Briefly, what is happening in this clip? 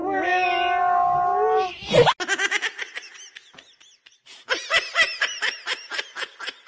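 Domestic cat yowling: two long, drawn-out meows with a wavering pitch.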